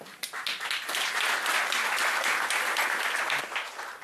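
Audience applauding: scattered claps that thicken into steady applause about half a second in, then die away near the end.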